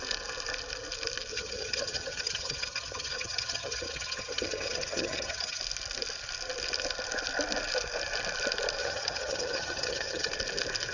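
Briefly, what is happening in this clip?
Underwater sound picked up by the camera while snorkeling over a reef: a steady wash of water noise under a constant mechanical hum of several held tones.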